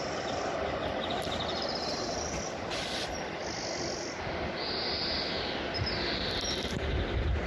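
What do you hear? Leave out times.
Outdoor morning ambience: a steady low hiss with faint high chirps and trills now and then.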